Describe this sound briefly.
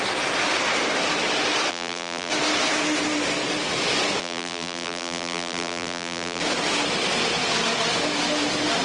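Wagons of a BVZ metre-gauge freight train rolling past at close range.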